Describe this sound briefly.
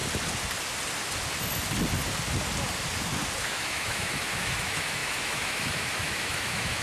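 Steady rain falling on a forest, with low rumbles coming and going underneath.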